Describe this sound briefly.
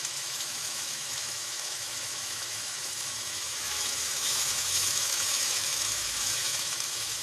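Sliced onions sizzling steadily in hot oil in a kadai, stirred now and then with a silicone spatula; the onions are being fried only lightly, not browned.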